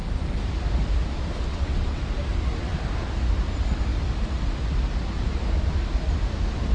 "Valentino Park Friday afternoon summer soundwalk and soundscape 17 (3) months later in the time of COVID19": soundwalk & soundscape
Chapter CLXXXII of Ascolto il tuo cuore, città. I listen to your heart, city
Friday, August 27th, 2021. San Salvario district Turin, to Valentino park and back, long time after emergency disposition due to the epidemic of COVID19.
Start at 3:19 p.m. end at 4:12 p.m. duration of recording 52’51”
Walking to a bench on riverside where I stayed for few minutes.
As binaural recording is suggested headphones listening.
The entire path is associated with a synchronized GPS track recorded in the (kmz, kml, gpx) files downloadable here:
Similar paths:
10-Valentino Park at sunset soundwalk and soundscape
171-Valentino Park at sunset soundwalk and soundscape 14 months later
Piemonte, Italia, August 2021